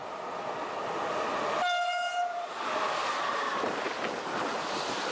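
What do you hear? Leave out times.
Intermodal freight train passing close by.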